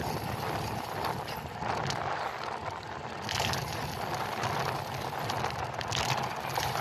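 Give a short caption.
Wind rushing over the microphone and tyre rolling noise of a road bicycle riding along a paved path, with scattered small clicks and rattles.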